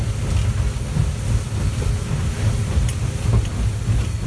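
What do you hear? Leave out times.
Yamaha outboard engine running at about 4,100 rpm with the boat at 27 knots, heard from inside the enclosed helm: a loud, steady low drone mixed with the rushing, uneven noise of the hull running through rough water.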